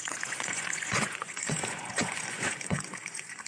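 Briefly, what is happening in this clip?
Water trickling out of the base of a tree trunk, a faint steady hiss, with several sharp clicks scattered through it.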